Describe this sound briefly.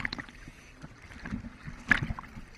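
Sea water splashing and sloshing around a camera held at the surface in choppy open water, in irregular bursts.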